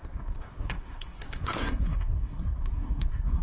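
Knocks and scrapes of a Henry vacuum cleaner's plastic body being forced into a tightly packed car, over a steady low rumble. There is a louder scrape about one and a half seconds in.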